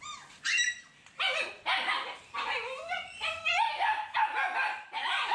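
Dogs whining and yelping: short high calls that rise and fall in pitch, spaced out at first, then louder and almost unbroken from about one and a half seconds in.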